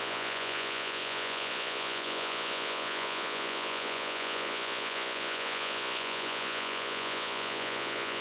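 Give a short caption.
Truck-mounted wood chipper running steadily under load, chipping brush and branches fed in by a crane grapple, its engine and cutter making one continuous loud noise.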